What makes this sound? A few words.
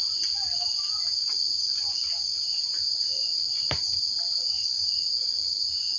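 insects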